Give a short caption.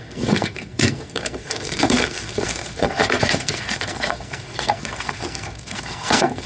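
Bowman Draft Sapphire Edition trading-card boxes being unwrapped and opened by hand: wrapping torn and crinkled in irregular sharp crackles.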